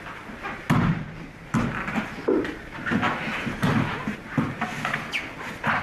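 Slaps and thuds of jiu-jitsu grappling on foam puzzle mats, as hands, feet and bodies in gis hit the floor, about six times. The hardest smack comes about half a second in.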